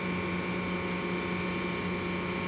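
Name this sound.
locomotive engine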